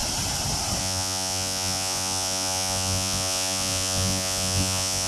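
Water gushing steadily from a dam outlet into a pool below: a constant, even rushing and splashing.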